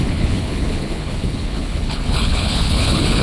Nantian Coast Water Park, 台東縣達仁鄉 - Sound of the waves
Sound of the waves
Binaural recordings, Sony PCM D100+ Soundman OKM II
28 March, ~08:00